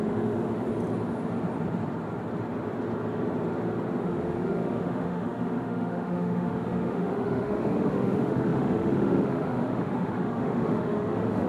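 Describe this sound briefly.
Car driving on a motorway, heard from inside the cabin: a steady hum of engine and tyre-on-road noise.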